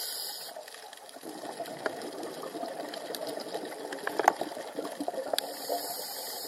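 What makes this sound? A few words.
scuba regulator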